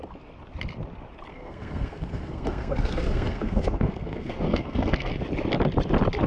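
Surfski paddle blades splashing through choppy sea water stroke after stroke, with water rushing along the hull and wind buffeting the microphone. It gets louder from about two and a half seconds in.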